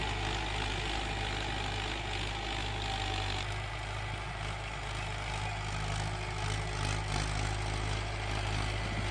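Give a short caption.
Mahindra Arjun Ultra-1 555 DI tractor's diesel engine running steadily under load as it pulls a tine cultivator through ploughed soil.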